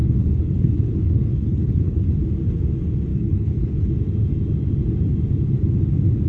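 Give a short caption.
Steady low rumble inside the cabin of a Boeing 777-300ER on final approach: its GE90-115B engines and the airflow over the airframe.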